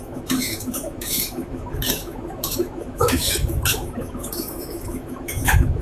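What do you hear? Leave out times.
A metal fork scraping and clinking against a plate as chow mein noodles are gathered up, in many short, sharp strokes.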